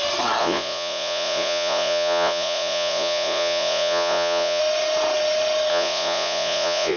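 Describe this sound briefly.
Electric hand mixer running steadily at one speed, its beaters churning a thin, batter-like paper clay mix in a plastic bowl, with a steady whine.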